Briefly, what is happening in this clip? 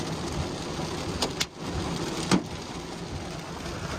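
Hail and heavy rain falling on a vehicle, heard from inside.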